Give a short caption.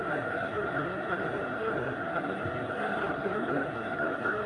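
Small bench lathe running steadily, its spindle set to 250 RPM, as a boring bar is hand-fed into the workpiece to rebore the hole. Its motor and headstock give a continuous, even hum with a steady whine above it.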